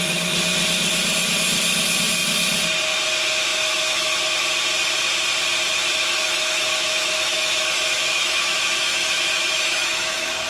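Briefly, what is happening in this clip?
Belt grinder running with a coarse 40-grit belt as a knife handle is pressed against it and shaped, a steady loud grinding over the motor's hum.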